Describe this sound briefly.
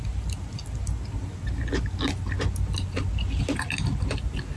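A person chewing a mouthful of deshelled seafood boil, heard as faint, irregular small clicks and smacks.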